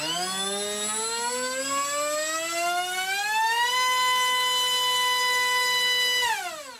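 NTM Rotor Drive 450 1700KV brushless motor spinning a 6x4 propeller cut down to about 5.5x4: a loud whine that rises in pitch over about four seconds as it runs up and holds steady at full throttle. It then falls in pitch as the motor spins down near the end.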